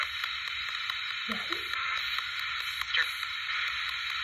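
SB-7 spirit box sweeping through radio stations: a steady hiss of static broken by rapid, regular ticks as it jumps from station to station, with a couple of brief fragments of broadcast sound about one and a half and three seconds in.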